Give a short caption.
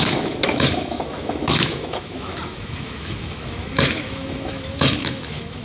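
Paintball markers firing single shots: about eight sharp pops at uneven intervals, with faint voices in the background.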